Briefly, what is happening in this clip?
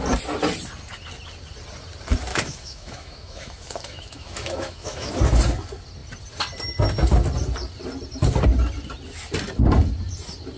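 Scattered knocks and thumps of wooden poles and timber being handled and set against a barn's roof frame, with birds chirping now and then in the background.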